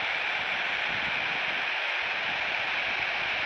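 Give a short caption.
Steady static hiss from a Baofeng handheld FM radio's speaker, tuned to the ISS downlink on 145.800 MHz with no voice coming through.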